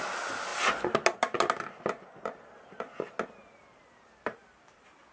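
Hitachi Koki RP35RYD2 dust extractor spinning down after being switched off: the suction noise fades and its whine slowly falls in pitch. About half a second in comes a quick clatter of clicks and knocks from the nozzle and the plastic bowl being handled, then a few scattered taps.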